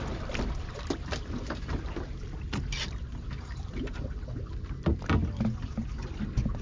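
Small-boat ambience: a steady low rumble of wind on the microphone with water around the hull, broken by scattered clicks and a few sharp knocks, the loudest about four and a half seconds in and again near the end.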